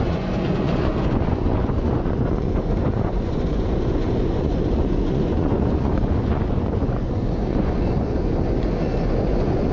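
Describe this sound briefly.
Outdoor air-conditioning condensing unit running, its fan and compressor giving a loud, steady rush of air over a low hum, with refrigerant gauges connected while the system settles.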